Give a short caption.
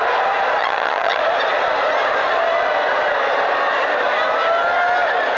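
Large audience laughing hard, many voices overlapping in loud, unbroken laughter.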